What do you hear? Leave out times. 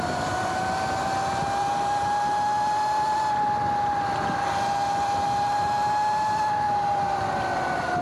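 Sur-Ron X electric dirt bike under way, fitted with a chain conversion in place of its stock primary belt.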